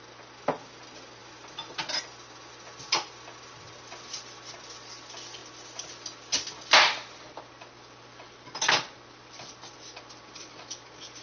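Knife chopping asparagus in half on a cutting board: a few sharp knocks, with one loud big chop about six and a half seconds in.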